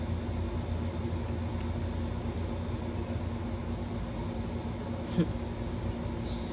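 Steady low outdoor hum with an even background hiss. A brief sharp sound comes about five seconds in, and a few faint high chirps come near the end.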